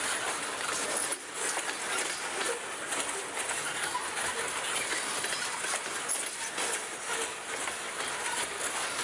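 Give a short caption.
Freight train of loaded covered grain hopper cars rolling past: steady steel wheel-on-rail rumble with a rapid stream of clicks as the wheels pass over the rails.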